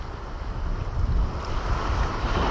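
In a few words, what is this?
ocean waves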